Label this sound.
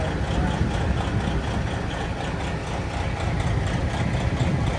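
truck engine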